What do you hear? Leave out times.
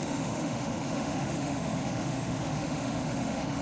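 Light turbine helicopter with a two-blade main rotor running on the ground.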